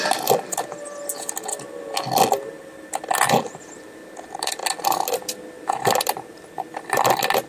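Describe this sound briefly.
Plastic housing parts of a handheld inspection camera being handled and pressed together: faint, irregular light clicks and knocks.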